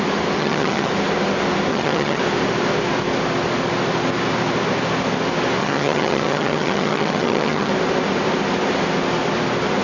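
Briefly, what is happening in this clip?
The Cummins ISL9 inline-six diesel of a 2012 Gillig Low Floor bus, heard from inside the cabin as it pulls the bus along.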